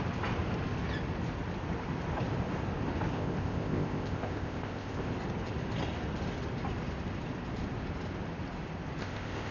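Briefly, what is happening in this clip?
A string of freight cars, tank cars and a boxcar, rolling slowly in reverse, shoved by locomotives well out of earshot. There is a steady rumble of steel wheels on the rails.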